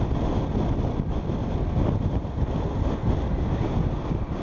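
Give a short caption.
Heavy wind buffeting the microphone of a motorcycle in motion at road speed, with the bike's engine and tyre noise running steadily underneath.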